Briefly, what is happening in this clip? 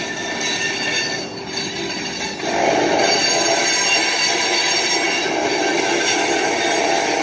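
Covered hopper cars rolling slowly by on a switching move, their wheels squealing in several steady high tones over the rumble of the trucks on the rails.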